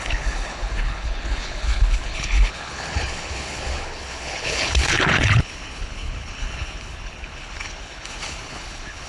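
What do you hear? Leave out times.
Rough sea sloshing and foaming around a GoPro held at the water's surface.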